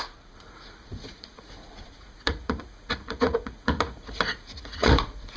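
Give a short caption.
Light clicks, taps and scrapes of small screws being fitted with a small Torx screwdriver into a metal drive bracket.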